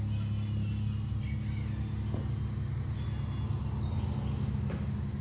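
Steady low hum of a running machine, with faint bird chirps and a couple of light knocks.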